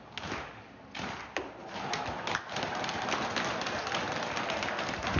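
Spectators at a baseball game clapping: scattered claps at first, swelling into steady applause about two seconds in, with a few dull thumps.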